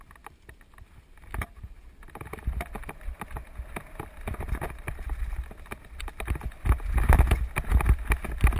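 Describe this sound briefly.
Mountain bike descending a rough dirt and gravel trail at speed: a heavy rumble of wind on the microphone over tyre noise and the constant clatter and rattle of the bike over loose ground.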